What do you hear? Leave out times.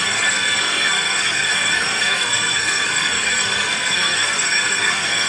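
Brake rotor spinning on a lathe while a tool bit cuts across its braking face to resurface it. The cut gives a steady metallic whine with several high ringing tones.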